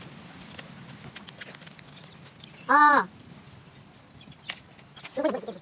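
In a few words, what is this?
rasp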